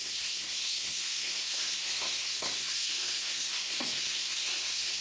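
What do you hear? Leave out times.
A steady, even hiss of noise, strongest in the high range, with a few faint short sounds over it.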